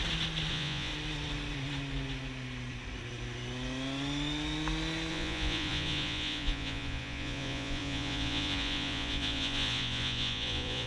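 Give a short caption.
Kawasaki Z750's inline-four engine pulling through bends under way, its revs rising and falling several times with the throttle, over steady wind noise.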